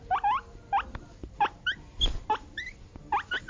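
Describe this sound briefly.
Guinea pig squeaking in rapid strings of short, high squeaks, some of them gliding up and down.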